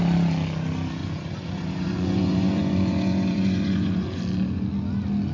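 Dirt-track pure stock race car engines running hard, their pitch falling and rising as the cars lift and get back on the throttle through the turns.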